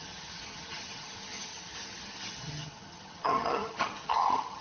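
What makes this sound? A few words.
cooking spray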